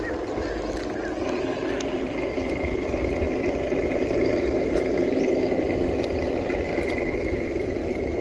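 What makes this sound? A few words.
RC car motor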